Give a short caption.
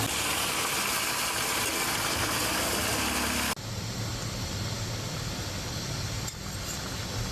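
Chicken pieces sizzling in hot oil with fried onion and garlic in a steel pot as they are stirred with a ladle, over a steady low rumble.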